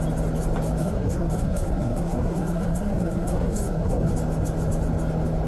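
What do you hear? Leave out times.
Fingers scratching and rubbing a Jindo dog's fur during a massage: a faint, irregular scratchy rustle. Under it runs a steady low hum.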